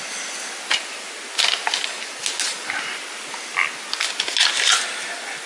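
Light, irregular clicks and taps of small shaver parts and tools being handled during lubrication, the sharpest a little past halfway.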